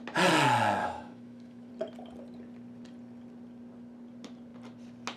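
A man's loud, breathy exhale that falls in pitch, like a sigh, about half a second in. Then only a few faint mouth clicks and small ticks over a steady low hum.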